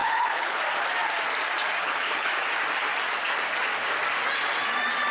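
Audience applauding steadily, with a voice calling out at the very start.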